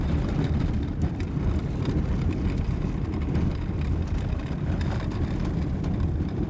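Car driving on a dirt road, heard inside the cabin: a steady, loud low rumble of tyres and engine, with a few light rattles.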